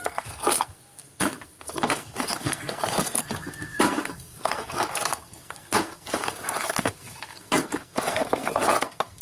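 Irregular clatters and knocks of fish and blue crabs being handled and shifted in a black plastic tub.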